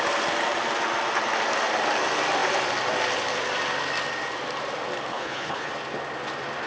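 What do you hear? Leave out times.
Classic Mini's A-series four-cylinder engine revving up and down as the car manoeuvres on wet tarmac, with tyres hissing through surface water.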